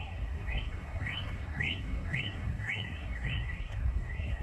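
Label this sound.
bird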